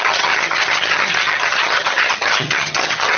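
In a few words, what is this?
applause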